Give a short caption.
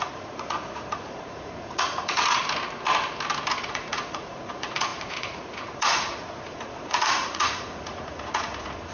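Irregular sharp clicks and taps of a Phillips screwdriver against a plastic power window switch panel as the switch's three screws are backed out.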